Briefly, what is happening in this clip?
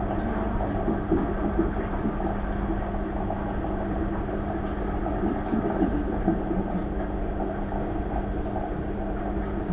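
Beko front-loading washing machine running mid-cycle.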